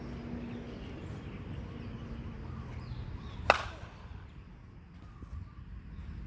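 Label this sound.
baseball bat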